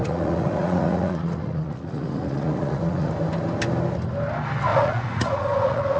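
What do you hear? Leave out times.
Nissan Silvia S15 Spec R's turbocharged SR20DET four-cylinder engine heard from inside the car.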